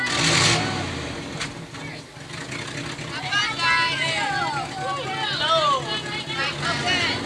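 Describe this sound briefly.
Old pickup truck's engine running steadily as it tows a loaded hay wagon, with people's voices calling out over it.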